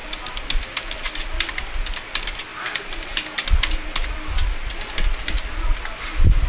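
Typing on a computer keyboard: irregular key clicks as a short message is typed. There are a couple of low thumps, the loudest near the end.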